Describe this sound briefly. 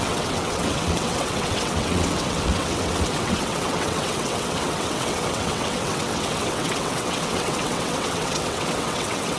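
Steady rain falling on tree leaves, an even hiss.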